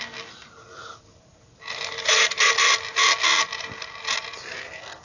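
Clothes dryer motor turned by hand in the reverse direction, its worn bearings giving an irregular scraping, grinding noise that comes in uneven strokes from about one and a half seconds in. The noise shows only in this direction of rotation and is the sign that the motor bearings are stuffed.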